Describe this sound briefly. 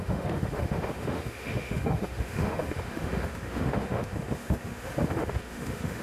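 Stick welding on a steel pipe joint: the arc crackling and hissing steadily.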